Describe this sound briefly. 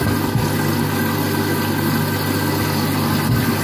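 Candy washing machine on its Rapid 14 main wash: the drum motor hums steadily as the drum turns.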